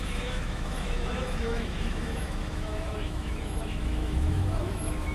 Chisinau, Moldova - Morning bustle at the regional bus station